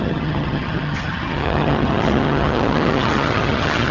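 Surf breaking and washing over a rocky shoreline, with wind buffeting the microphone in a steady low rumble.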